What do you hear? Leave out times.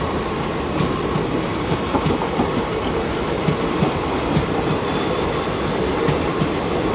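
Indian Railways passenger train's sleeper coaches rolling past, a steady rumble of wheels on rails with frequent clicks over the rail joints.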